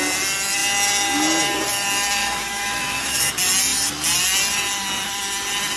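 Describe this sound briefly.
Yamaha DT two-stroke dirt bike engine running under way, revving up and down again and again, over a steady high engine note.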